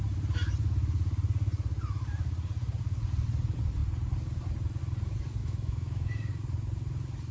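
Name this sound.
engine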